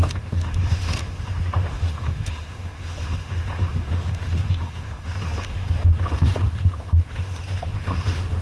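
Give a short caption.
Choppy water slapping and splashing against a kayak's hull in irregular bursts, several of them louder, over a steady low rumble of wind on the microphone.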